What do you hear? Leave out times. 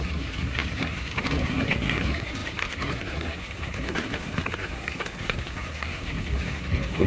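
Wind rumbling on the microphone, steady, with scattered faint clicks and rustles.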